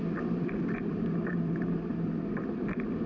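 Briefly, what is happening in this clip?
Steady riding noise of a bicycle on an asphalt path at about 17 km/h: tyres rolling and wind on the bike-mounted camera's microphone, with a low hum and light rattling ticks throughout.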